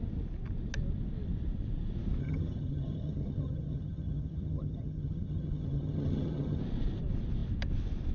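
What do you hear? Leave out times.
Steady wind rushing over the camera microphone in flight under a tandem paraglider.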